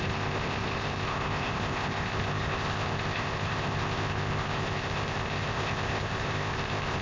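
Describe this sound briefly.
Sand-washing plant running: a steady, unchanging machinery drone with a strong low hum, from the plant's engine-driven power and the vibrating washing screen and sand screw at work.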